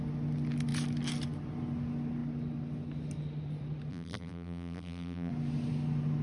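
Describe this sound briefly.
Steady low electrical hum of refrigerated produce display cases, with a few light clicks and crackles scattered through it.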